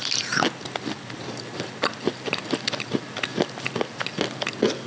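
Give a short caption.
Close-miked eating.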